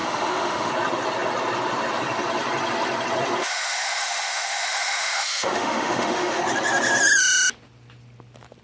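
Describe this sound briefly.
Homemade Gingery metal lathe running, its belt-driven headstock turning a bar while the cutting tool takes a turning cut.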